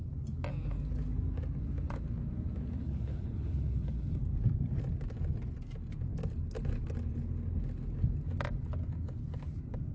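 Road noise inside a moving car: a steady low rumble of engine and tyres, with a few short clicks.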